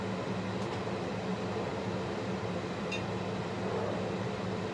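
Kitchen range hood extractor fan running with a steady hum over a low hiss. A faint click sounds about two and a half seconds in.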